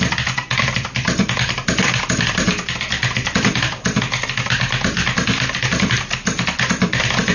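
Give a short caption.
Fast, continuous typing on a Mech Haus KL mechanical keyboard with Gateron Blue clicky switches: a dense stream of sharp key clicks, broken by a few brief pauses.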